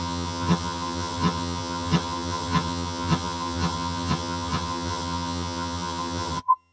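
Even television-static hiss, crossed by eight low thumps that come faster and faster and grow weaker. The hiss cuts off suddenly, followed by one short beep.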